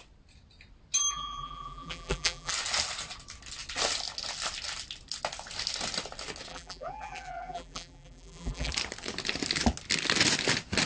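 A calico cat meows once about six and a half seconds in and hisses in the last three seconds: the defensive grumbling of a fearful cat at feeding time. Earlier there is a brief ringing tone and a rustling noise.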